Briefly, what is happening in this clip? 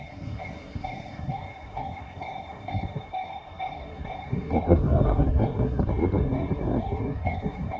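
A railway level-crossing warning bell ringing in a regular, rapid pulse as a train approaches, with loud gusts of rumbling noise at intervals.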